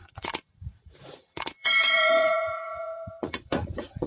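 A metal oil-pump part strikes the metal work surface: one loud clang that rings on, bell-like, for about a second and a half. Lighter clicks and taps come from the parts being handled before and after it.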